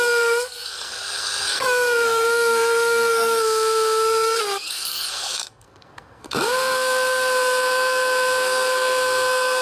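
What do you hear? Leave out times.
Cordless drill boring holes into brick.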